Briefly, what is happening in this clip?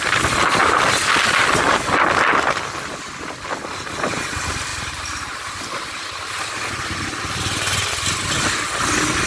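Busy road traffic with vehicle engines running and car horns.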